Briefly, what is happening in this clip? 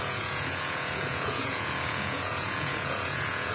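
Electric pet hair clippers running steadily as they shave through a long-haired cat's fur.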